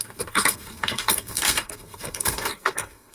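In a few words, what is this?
plastic packaging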